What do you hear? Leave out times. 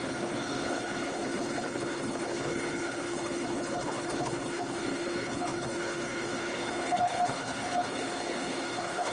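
Hydraulic forging press running with a steady hum and whine while its dies squeeze a red-hot 52100 steel bar.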